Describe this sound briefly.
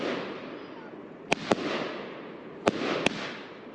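Consumer aerial fireworks launching and bursting.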